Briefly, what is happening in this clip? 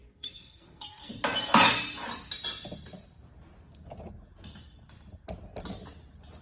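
Hands working on the back of a long-arm industrial sewing machine: scattered metal clinks and knocks.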